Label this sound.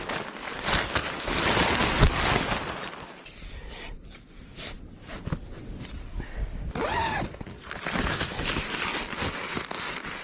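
tent fabric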